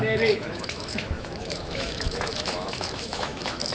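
The tail of a man's commentary, then a quiet card room with faint, scattered clicks of poker chips.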